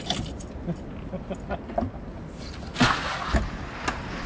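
Handling noises on a fibreglass boat deck as a caught redfish is put into a bucket: scattered small knocks and clicks, a short rustling, splashing burst about three seconds in, and a sharp thump just after, over a steady low rumble.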